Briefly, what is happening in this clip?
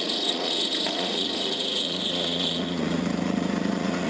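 Benchtop metal lathe running an end mill clamped in its chuck, milling a metal workpiece held in a milling attachment: steady motor and cutting noise.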